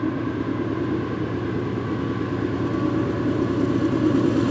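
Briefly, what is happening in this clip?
Canadian Pacific GE AC4400CW diesel-electric locomotives approaching at the head of a 200-car potash train: a steady engine drone that grows steadily louder.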